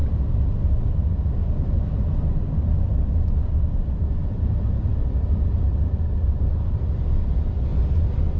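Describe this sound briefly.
Volvo FH 460 truck's 13-litre six-cylinder diesel and road noise, a steady low rumble while driving at a constant pace.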